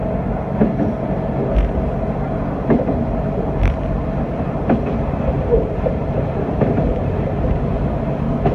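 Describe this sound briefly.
Diesel railcar running along single track, heard from inside the cab.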